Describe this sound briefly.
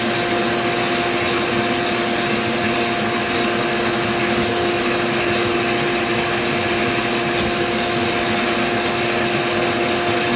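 CNC milling machine cutting a contour pass under coolant from a nozzle ring: a steady hiss with a steady tone running through it.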